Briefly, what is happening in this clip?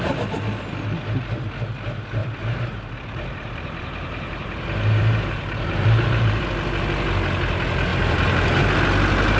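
Lifted diesel pickup truck's engine revved hard again and again, its pitch swelling up and falling back in about five surges.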